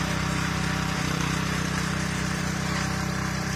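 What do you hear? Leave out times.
Earthquake Victory rear-tine tiller's 196 cc Kohler single-cylinder engine being pull-started.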